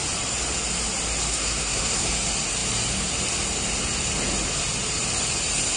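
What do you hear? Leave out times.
Electric arc welding: the welding arc gives a steady hiss, with a faint high steady whine beneath it.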